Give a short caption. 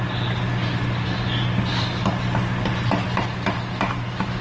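Plastic slotted spatula tapping and scraping against a frying pan as egg is chopped up and stirred, in quick, irregular clicks and knocks. A steady low hum runs underneath.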